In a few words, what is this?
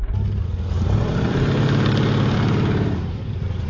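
buggy engine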